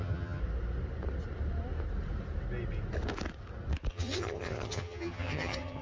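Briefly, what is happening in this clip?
Car cabin noise while driving.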